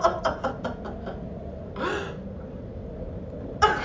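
A woman laughing in a run of short bursts, then a sharp breath about two seconds in, and laughing again near the end.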